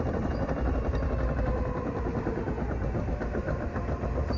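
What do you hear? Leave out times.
CAT 953K track loader working under load: its diesel engine runs steadily alongside a whine that wavers up and down in pitch.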